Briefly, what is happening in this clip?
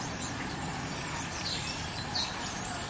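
Small birds chirping repeatedly, many short high chirps that fall in pitch, over a steady low outdoor rumble.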